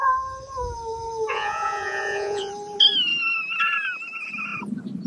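Cats yowling: long, drawn-out calls that slowly fall in pitch, two voices overlapping, with a higher-pitched call starting about three seconds in.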